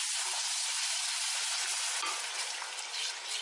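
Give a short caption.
Hot butter-and-flour roux sizzling in a frying pan as cold milk is poured in and stirred with a wooden spoon.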